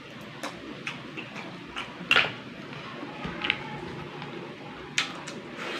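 Eating sounds of a person sucking snails stewed in coconut milk and eating rice by hand: scattered sharp mouth clicks and smacks, the loudest about two and a half seconds in.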